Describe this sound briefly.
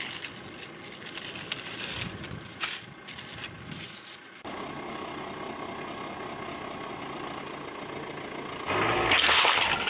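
A car engine idling steadily, with scattered clicks and knocks of objects being handled and set down on asphalt.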